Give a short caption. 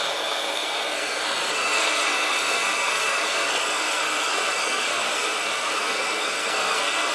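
Steady whooshing machine noise with a faint high whine.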